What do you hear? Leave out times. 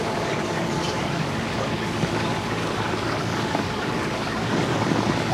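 Steady wash of water along the hull of a slow-moving canal boat, with a faint even hum underneath.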